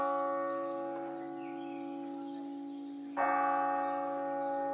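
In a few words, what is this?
church bell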